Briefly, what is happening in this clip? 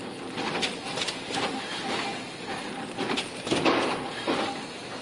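SMT assembly machines running: a steady mechanical whir and rattle.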